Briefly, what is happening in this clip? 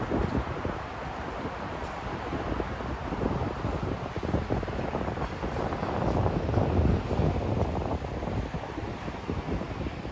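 Wind buffeting the phone's microphone in uneven low gusts.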